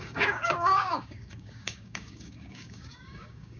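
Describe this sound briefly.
Two cats fighting.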